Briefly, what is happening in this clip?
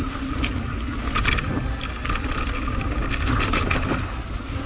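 Mountain bike rolling fast down a dirt singletrack, picked up by a camera mounted on the bike or rider: a steady rumble of tyres on dirt and wind on the microphone, with a few sharp rattles as the bike hits bumps.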